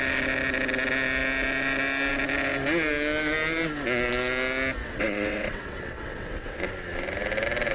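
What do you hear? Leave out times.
Yamaha RX-King's two-stroke single-cylinder engine running as the bike is ridden.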